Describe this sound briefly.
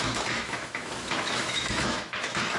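A jumble of clattering, knocking and rustling as small hard objects are handled, with many quick knocks close together.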